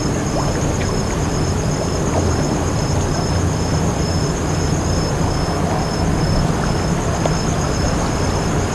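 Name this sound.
insects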